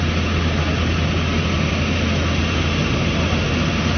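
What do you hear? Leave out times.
Small twin-turboprop airliner's engines and propellers heard inside the cabin in flight: a loud, steady, low drone that holds an even level throughout.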